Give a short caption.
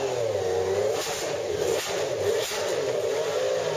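Lotus Formula One car's Lamborghini 3.5-litre V12 running stationary during warm-up. The revs rise and fall over and over under light throttle.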